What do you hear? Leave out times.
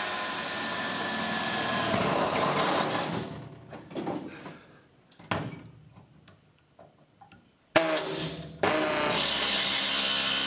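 A cordless drill runs into the sheet metal of a car's rusty rear window channel, its whine dropping in pitch as the bit loads.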